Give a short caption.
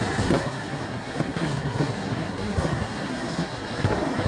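Riding noise on a moving Suzuki scooter: wind buffeting the microphone over the engine and tyre noise.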